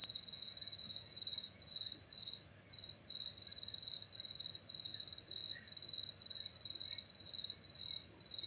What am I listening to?
Soundscapes > Nature
Night Crickets 02
Crickets at night in the garden. You can combine 734665 - Lighting a candle + 734627 - Dried branches + 734628 - Wood logs + this one, and you will have a very nice camp fire. * No background noise. * No reverb nor echo. * Clean sound, close range. Recorded with Iphone or Thomann micro t.bone SC 420.
outdoors, stars, evening, tent, ambience, ambient, cowboy, firecamp, insects, camp, cricket, nature, windy, field, field-recording, slumber, sleep, garden, nocturnal, wind, long, crickets, spring, camping, summer, night, campsite, ambiance